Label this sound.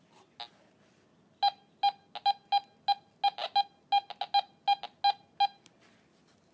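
metal detector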